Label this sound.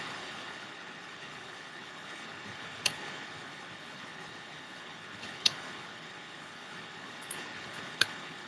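loom bands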